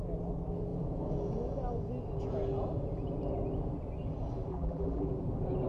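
Outdoor woodland ambience: a steady low drone throughout, with faint high chirps now and then.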